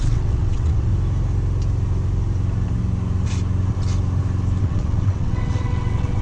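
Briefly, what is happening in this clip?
Semi truck's diesel engine idling steadily, heard from inside the cab.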